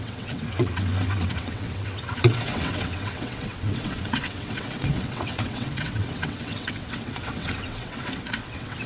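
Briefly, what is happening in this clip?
Day-old quail chicks pecking and scratching about: scattered light taps and scuffles with a few sharper knocks, over a steady low hum.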